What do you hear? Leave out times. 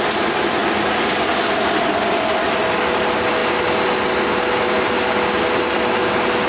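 Bullard Cutmaster 42-inch vertical turret lathe running, its table spinning with a steady whine from the drive.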